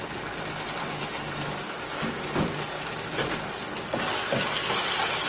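Food sizzling in a non-stick frying pan on an induction hob, with a spatula scraping and stirring it now and then. The sizzle grows brighter about four seconds in.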